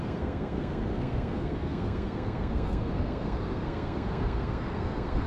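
Steady wind rushing, with a low rumble of wind buffeting the microphone.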